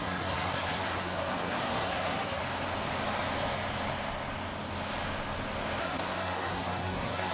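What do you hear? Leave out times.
Claas Lexion 8900 combine harvester running steadily under load while cutting and threshing grain: an even engine drone mixed with the rushing noise of the threshing machinery and cutterbar.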